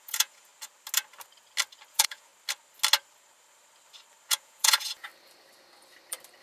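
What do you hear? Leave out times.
Irregular clicking and rattling of stiff insulated wires being handled and worked through a ferrite ring, the wire ends tapping the ring and the wooden bench.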